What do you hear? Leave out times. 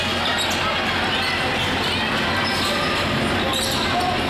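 Basketball gym during play: a basketball bouncing on the hardwood and sneakers moving on the court, under steady voices and crowd chatter that echo in the large hall.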